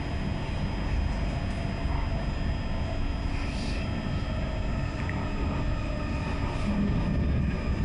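Interior of an SMRT C151 metro train running along the track: a steady rumble of wheels on rail with a faint steady hum above it, growing a little louder near the end.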